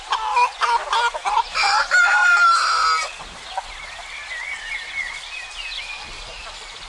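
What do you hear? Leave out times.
Chickens.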